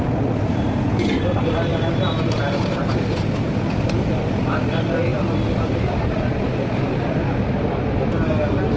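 Steady busy-street background: a constant rumble of traffic with indistinct voices, and a few faint clicks.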